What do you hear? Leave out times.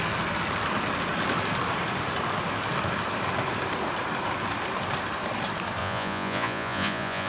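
Model railway freight train running past on the layout track.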